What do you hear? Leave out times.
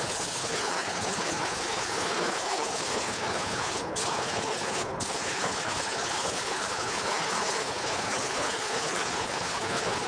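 Gravity-feed paint spray gun hissing steadily as clear coat is sprayed onto a car bumper.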